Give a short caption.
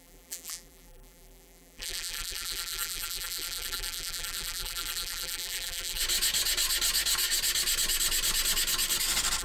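Straight razor blade being hand-sanded with abrasive paper against a workbench to take out rust pitting.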